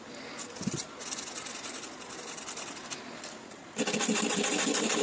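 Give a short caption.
Sandpaper rubbing on a rusted lighter part.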